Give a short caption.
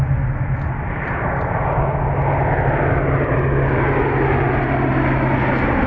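Airbus A400M Atlas's four TP400-D6 turboprops and propellers.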